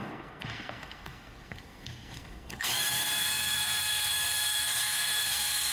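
Milwaukee cordless drill/driver with a number one Phillips bit backing a small screw out of the battery's plastic casing. After a few light handling knocks, the motor spins up about two and a half seconds in, runs with a steady whine for about three and a half seconds, and stops suddenly.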